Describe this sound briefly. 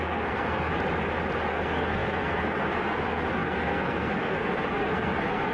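River water pouring steadily over a low concrete weir and rushing through shallow rapids, an unbroken even rush with a steady low rumble underneath.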